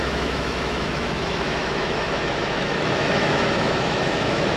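Steady running and road noise of a moving vehicle: a low rumble under an even hiss, with no distinct events.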